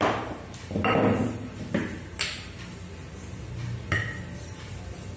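A handful of sharp knocks and clinks of a rolling pin and utensils against a stone rolling board as dough is rolled out. The loudest comes about a second in, and the last one, about four seconds in, rings briefly.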